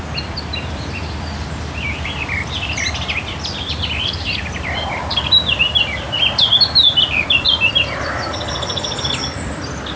Münsing, Deutschland - Near Münsing - birds in a grove, distant traffic
Near Münsing - birds in a grove, distant traffic. [I used the Hi-MD recorder Sony MZ-NH900 with external microphone Beyerdynamic MCE 82]
Germany, 9 May 2011, 19:25